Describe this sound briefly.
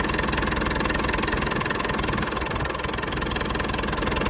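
Perkins 4.236 four-cylinder diesel engine running at a steady idle.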